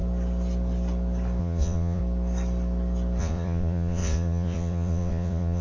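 Hands mixing crushed biscuits with sweetened condensed milk in a glass bowl: faint, scattered soft rustles and taps, with a sharper click at the very start. A steady low electrical hum runs underneath and is the loudest thing.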